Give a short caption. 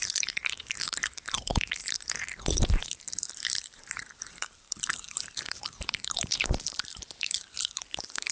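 Wet mouth sounds for ASMR 'ear eating', made right against a wired earbud microphone: irregular lip smacks and tongue clicks.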